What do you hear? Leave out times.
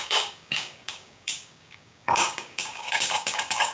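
Homemade glue-and-Tide slime being scraped and pulled out of a plastic cup by fingers, making sticky crackling and clicking noises.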